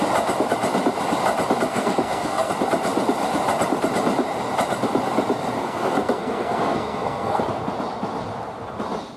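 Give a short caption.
Kintetsu 80000 series Hinotori electric limited express passing through the station at speed without stopping.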